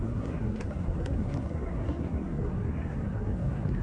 berlin, plänterwald: spree - the city, the country & me: spree river bank
cracking ice of the frozen spree river, crows, distant sounds from the power station klingenberg, joggers and promenaders, a tree rustling in the wind
the city, the country & me: january 26, 2014
26 January 2014, 15:27